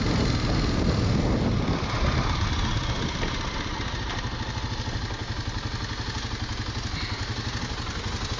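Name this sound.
motorcycle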